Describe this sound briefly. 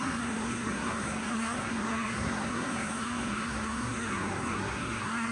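Truck engine running steadily under load, heard from inside the cab as it drives through a mud pit.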